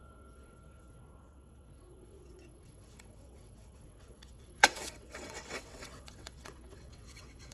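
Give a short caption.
Steel knife and fork clinking and scraping against a ceramic plate while a steak is cut.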